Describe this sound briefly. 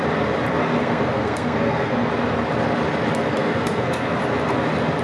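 A forge fire running at full blast: a loud, steady rushing noise with a low hum under it, and faint scattered ticks above.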